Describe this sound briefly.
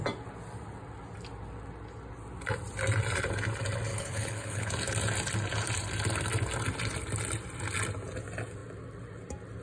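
Warm milk mixed with yogurt starter being poured from a cup into a plastic tub several times, splashing and frothing into bubbles, with short knocks of the containers between pours.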